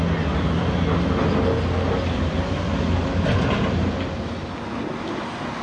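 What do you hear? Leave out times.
Caterpillar 735 articulated dump truck's diesel engine running loud and steady as it drives past loaded with rock.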